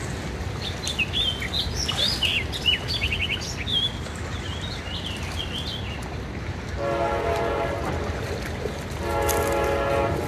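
Small birds chirping over a steady low rumble, then a long horn-like tone sounds twice, first about two-thirds of the way in and again near the end.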